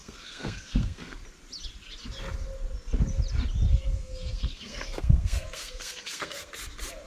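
Microfiber cloth rubbing over a painted car bonnet during a panel-wipe wipe-down, with low rubbing and handling bumps, while birds chirp in the background.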